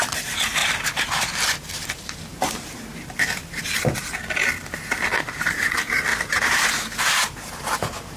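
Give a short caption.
A small card matchbox slipcase and folded paper concertina book being handled.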